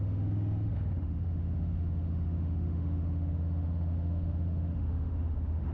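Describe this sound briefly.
Harley-Davidson Street Bob 114's Milwaukee-Eight 114 V-twin engine and exhaust running at a steady speed.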